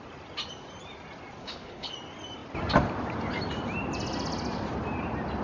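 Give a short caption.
Small songbirds chirping and calling, with short high notes scattered throughout.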